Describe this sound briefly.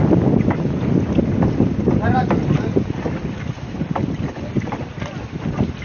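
Water sloshing and churning as a wooden stick stirs it round a plastic drum, with wind buffeting the microphone.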